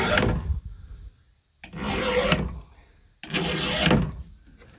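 7/32-inch round file rasping across the cutter teeth of a Husqvarna 572 XP saw chain, one stroke per tooth: three slow strokes about a second and a half apart, then a sharper, louder scrape just before the end.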